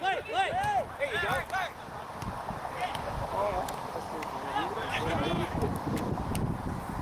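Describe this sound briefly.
Players shouting short calls to one another across a soccer field during play, several voices overlapping throughout.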